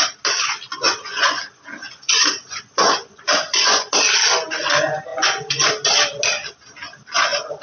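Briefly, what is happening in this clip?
Metal spatula scraping and clinking against a stainless steel pan as blended chili paste is stirred into the fried aromatics, in quick irregular strokes.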